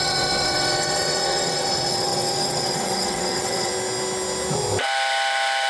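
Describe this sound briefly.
CNC milling machine cutting pulley teeth with an end mill.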